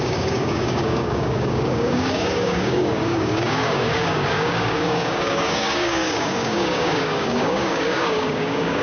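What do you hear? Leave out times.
Several dirt late model race cars' V8 engines running practice laps together, their overlapping engine notes rising and falling in pitch as the cars lap the oval, at a steady overall loudness.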